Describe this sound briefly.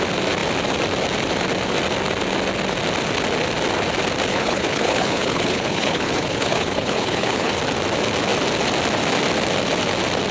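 Caterham SP/300.R race car at speed on track, heard onboard from the open cockpit: a loud, steady rush of engine and wind noise.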